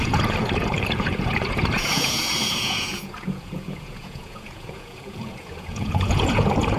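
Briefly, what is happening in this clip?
Scuba diver breathing through a regulator underwater: a short hiss of air on each inhale.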